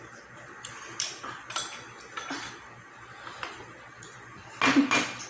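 Light clicks and taps of chopsticks and crockery during a meal at a table, then two sharp knocks of dishes near the end.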